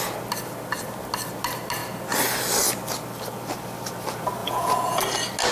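Light clinks and taps of wooden chopsticks against small ceramic dishes during eating, with a louder knock about five and a half seconds in as a dish is set down on the table.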